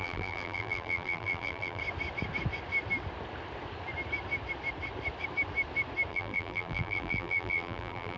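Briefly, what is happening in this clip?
Rushing stream water over rocks.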